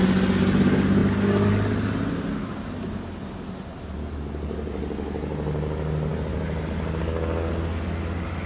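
Boat motor running with a steady hum, changing to a lower pitch about four seconds in and holding there.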